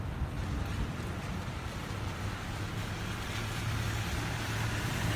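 Steady rain falling on a street, with a car's tyres hissing on the wet road as it approaches, the hiss growing louder over the last couple of seconds.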